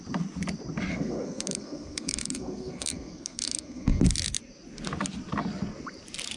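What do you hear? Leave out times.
Baitcasting reel clicking in short, irregular bursts while a hooked bass is fought.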